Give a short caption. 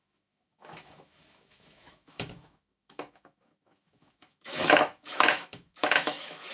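Cordless drill-driver running in several short bursts to back screws out of a vacuum cleaner's motor housing, mixed with the clatter of plastic parts being handled on a wooden bench.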